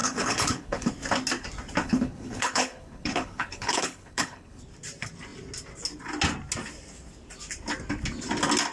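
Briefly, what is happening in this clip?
Irregular metallic clinks, knocks and rattles of a microwave oven's sheet-metal casing and internal parts being handled and pulled apart by hand.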